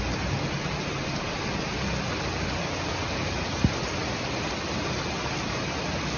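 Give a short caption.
Heavy summer downpour falling steadily, an even hiss of rain.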